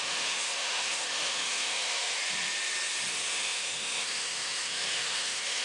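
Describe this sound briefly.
Electric angle grinder running against steel, heard in a string of clips that change suddenly.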